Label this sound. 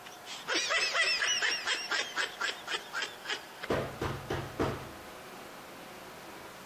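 laughter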